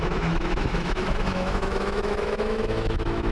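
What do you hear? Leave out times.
Car engine and exhaust under hard acceleration at speed.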